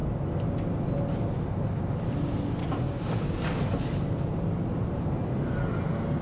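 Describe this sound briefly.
Hidromek hydraulic excavator working: its diesel engine runs under load with a steady drone, and a higher hydraulic whine comes and goes as the boom and bucket move.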